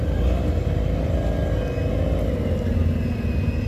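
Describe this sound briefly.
Engine of an off-road-modified Toyota Land Cruiser working under load as it crawls over rocks.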